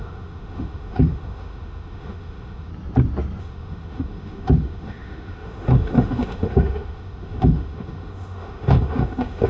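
Infiniti G35 clutch pedal and its linkage being pressed and let up over and over, giving a clunk every second or two, some followed by a few lighter clicks. The pedal is limp and does not return fully to the top.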